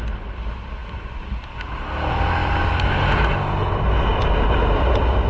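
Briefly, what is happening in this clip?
Motorcycle riding on wet streets: engine and wind noise, with the engine note audible over the rush.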